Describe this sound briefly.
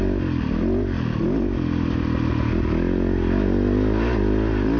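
Husaberg FX450 dirt bike's single-cylinder four-stroke engine under way on a trail ride, its revs rising and falling again and again with the throttle and gear changes.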